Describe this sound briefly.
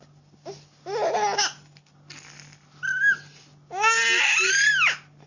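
Baby laughing in about six separate bursts, high squealing peals with short pauses between, some gliding up and down in pitch.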